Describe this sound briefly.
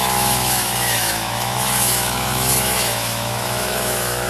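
Petrol brush cutter running steadily at working speed, its pitch wavering slightly as it cuts through tall grass and weeds.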